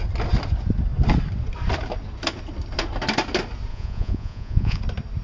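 Irregular plastic clicks and knocks as a laser printer's plastic housing and front tray are handled during disassembly.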